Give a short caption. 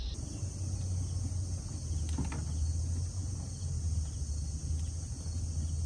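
Steady high-pitched chorus of crickets and other insects.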